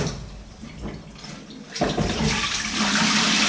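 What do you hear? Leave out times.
Kitchen tap running into a stainless-steel sink during hand dishwashing.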